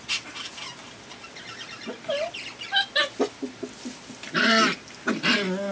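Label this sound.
puppy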